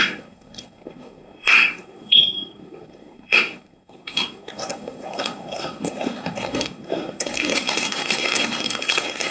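Close-miked mouth sounds: a few sharp wet smacks or pops, one with a brief squeak, then crunchy chewing of a lemon cookie. The chewing begins about halfway through and grows louder and denser near the end.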